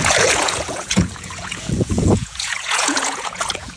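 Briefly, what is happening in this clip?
Water sloshing and splashing in irregular surges around legs wading through shallow sea water, with wind rumbling on the microphone.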